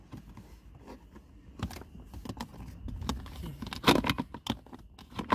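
Hard plastic clicking, knocking and rattling as a Mitsubishi Endeavor's front cup holder insert is pushed and worked into its slot in the centre console. A few sharp knocks stand out, the loudest about three and a half seconds in.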